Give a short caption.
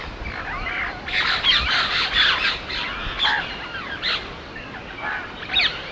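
Birds chirping.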